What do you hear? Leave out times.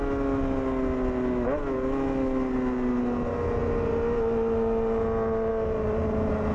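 2023 Kawasaki ZX-6R's 636 cc inline-four running at steady, high revs under way.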